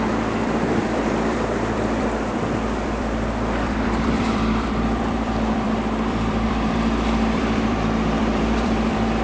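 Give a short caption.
Outboard motor running steadily with the boat under way, a constant hum over the rush of water along the hull and wind.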